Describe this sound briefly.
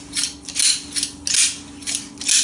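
Wire twister pliers being pumped over and over to twist 20-gauge wire, the spiral shaft spinning the jaws with each pull.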